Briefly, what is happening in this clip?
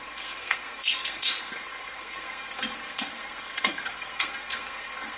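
Impact wrench hammering on the M8 triple-square bolts of a CV joint.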